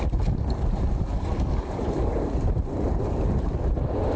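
Wind buffeting the microphone on a small boat at sea: a loud, uneven low rumble.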